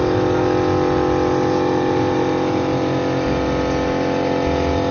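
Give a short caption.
An engine running steadily at an unchanging speed, a continuous loud drone that does not rise or fall.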